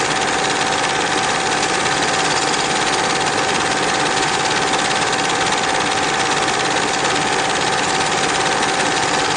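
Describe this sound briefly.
Steady whirr and clatter of a cine film projector running, with a constant hum, unchanged through the changes of picture.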